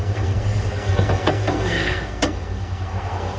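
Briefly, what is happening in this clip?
Freightliner Columbia's tilt hood being unlatched and swung open.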